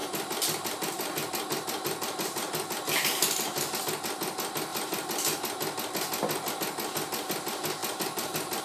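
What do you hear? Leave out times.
CNY E900 computerised embroidery machine stitching out a design, its needle running in a fast, even rhythm. A few sharp knocks stand out over it.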